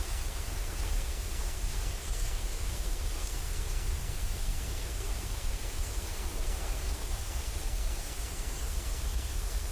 Denmark, ME - Beaver Pond Rd
Walking around the woods. Recorded with Usi mics on a Sound Devices 633